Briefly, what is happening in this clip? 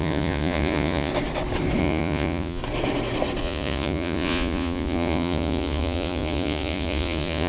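Coloured pencil shading on a paper page.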